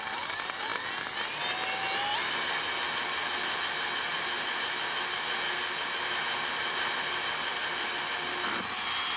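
Cordless 18-volt drill boring slowly through a glazed ceramic tile. Its motor whine climbs in pitch over the first couple of seconds, then holds steady with the grinding of the bit in the tile, which ends in a clean finished hole.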